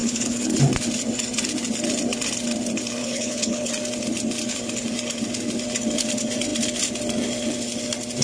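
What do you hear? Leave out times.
Stick (arc) welding on a steel pipe-to-elbow joint.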